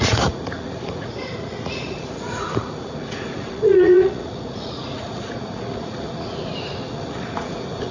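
A child's short voiced 'mm'-like sound about four seconds in, with a brief noisy burst near the start, while she chews a bite of donut; otherwise a quiet room.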